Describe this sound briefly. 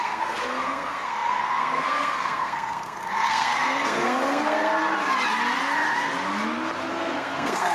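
Drift cars' engines revving hard, pitch swinging up and down with the throttle, over a steady squeal of sliding tyres. The sound jumps abruptly at several edits between clips.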